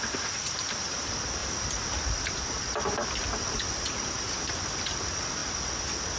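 A steady, high-pitched chorus of insects trilling, with scattered faint clicks and one sharper click about two and a half seconds in.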